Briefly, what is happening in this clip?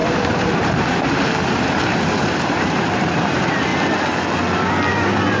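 Wind buffeting the microphone over the steady running of a slow-moving parade vehicle, with faint scattered voices of onlookers.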